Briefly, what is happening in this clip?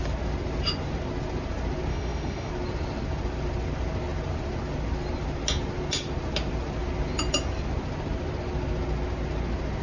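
A metal spoon clinking against a bowl and serving dish as sliced strawberries are spooned over cake.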